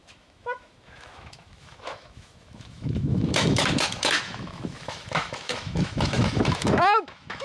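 Paintball markers firing an irregular string of sharp pops, several a second, from about three seconds in, over a low rumble. A short voiced cry comes near the end.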